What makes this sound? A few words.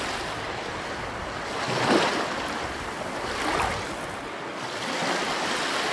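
ocean waves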